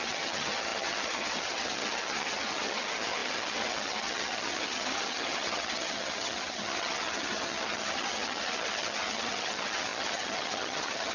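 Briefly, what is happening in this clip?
Several Lionel and Williams O gauge trains running at once on three-rail tinplate tubular track, making a steady, even rushing noise of wheels on the tin rails.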